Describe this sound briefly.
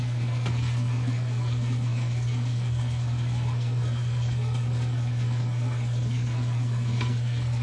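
Aquarium water system running: a steady low hum with water trickling and splashing into the tank.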